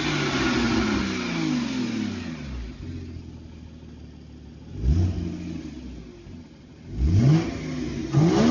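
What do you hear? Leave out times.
2013 Porsche Cayman's 2.7-litre flat-six being revved while stationary.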